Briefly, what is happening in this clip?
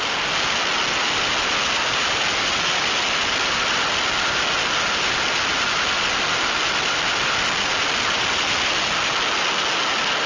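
Loud, steady wind rush over a camera microphone mounted outside a Porsche 911 at track speed, with the car's flat-six engine faintly audible beneath as a steady tone.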